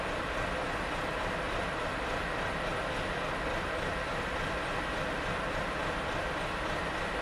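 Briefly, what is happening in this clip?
Backhoe loader's engine running steadily while its hydraulics work the front loader arm.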